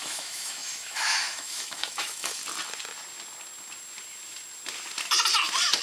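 A toddler clambering into an inflatable vinyl toy car, with rubbing and rustling noises and short squeals and grunts from the child. The loudest squeals come near the end.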